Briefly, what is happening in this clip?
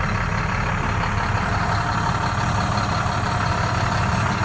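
2012 International 4300's MaxForce DT inline-six diesel idling steadily.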